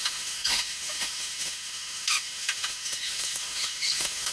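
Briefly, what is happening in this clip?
Irregular light clicks, taps and small scrapes of a small hand tool and fingers working on a DJI Phantom 4 drone's plastic shell, with a few faint short squeaks.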